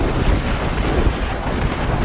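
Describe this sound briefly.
Loud wind noise buffeting the microphone at riding speed, with no clear engine note rising above it.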